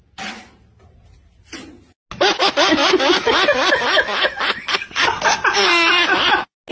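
Near quiet with two brief faint sounds, then loud laughter breaks in suddenly about two seconds in, with rapid ha-ha pulses, and stops abruptly shortly before the end.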